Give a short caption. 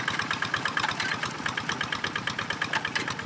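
Single-cylinder diesel engine of a two-wheel hand tractor chugging steadily under load while plowing a muddy paddy, with a fast, even firing beat.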